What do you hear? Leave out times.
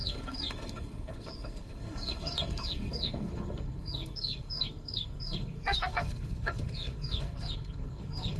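Serama bantam chickens calling.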